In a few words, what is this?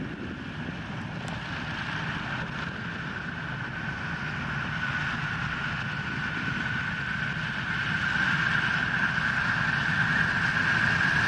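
aircraft engine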